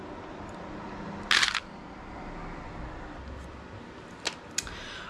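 A handful of small skull beads clattering briefly into a plastic basket of beads, about one and a half seconds in. Two faint clicks follow near the end.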